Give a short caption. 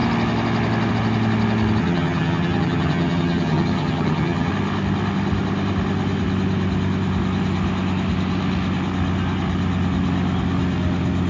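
Small Robinson piston helicopter landing close by.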